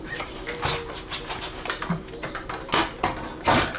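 Small clicks and taps of plastic and film parts in an LCD monitor's backlight assembly being handled and fitted by hand, with a sharp click about three seconds in and a louder knock shortly after.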